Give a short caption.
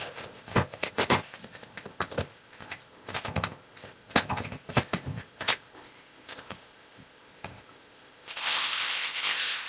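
Many light clicks and knocks.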